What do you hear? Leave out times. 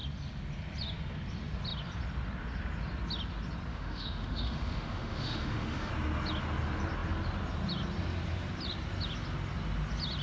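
Outdoor ambience.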